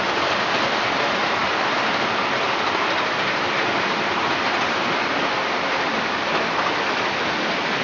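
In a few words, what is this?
hiss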